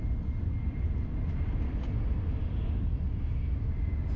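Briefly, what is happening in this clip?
Shinkansen bullet train running at speed: a steady, loud low rumble.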